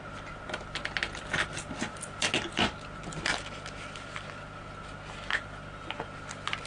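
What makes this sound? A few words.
plastic beads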